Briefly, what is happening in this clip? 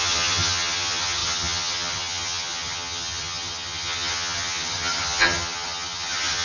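Marinated chicken thighs sizzling in peanut oil on a hot Blackstone flat-top griddle.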